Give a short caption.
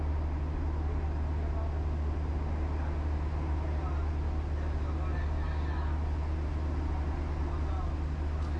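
Steady low engine drone inside a moving vehicle's cabin, even in level throughout, with faint voices in the background.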